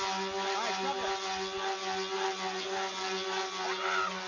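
Angle grinder motor spinning a two-bladed helicopter rotor, running at a steady whining pitch over the rushing noise of the blades.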